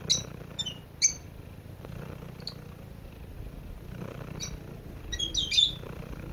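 Domestic cat purring steadily while being stroked, a low rough rumble that swells near the end. Short high bird chirps sound over it several times, the loudest two in the first second and a half and a cluster near the six-second mark.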